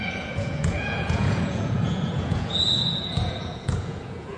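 A basketball bouncing a few times on a hardwood gym floor, faint and irregular, under the low background murmur of the hall.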